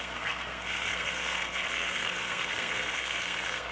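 The small water pumps of LED water-dancing speakers running, with water churning in the clear tubes: a steady whirring, rattly mechanical noise.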